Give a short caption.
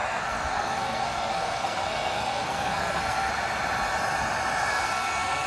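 Electric heat gun running steadily, held close to a sun-faded plastic fairing: an even rush of blown air with a faint whine.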